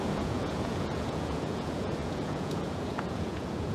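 Steady outdoor background noise, an even hiss with no tones in it, with a couple of faint ticks about three seconds in.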